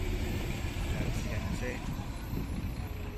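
A city bus's engine idling close by, a steady low rumble, with people talking faintly around it.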